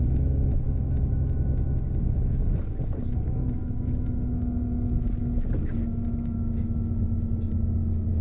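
Cummins ISB 6.7 diesel engine and ZF Ecolife six-speed automatic of an Alexander Dennis Enviro400 double-decker bus running under way, a deep steady rumble with a whine that shifts in pitch a few times. Light clicks and rattles come through now and then.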